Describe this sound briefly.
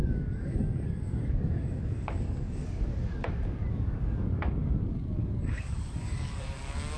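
Baudis Skywalker electric hotliner on fast passes.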